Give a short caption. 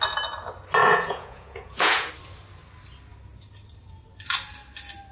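Fresh English pea pods being twisted and split open by hand, giving crisp snaps and crackly tearing, with shelled peas dropping into a bowl with small clicks.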